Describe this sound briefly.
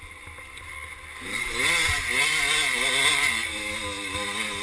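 Kawasaki KX motocross bike's single-cylinder engine being ridden through the gears, its pitch rising and falling constantly as the throttle is worked.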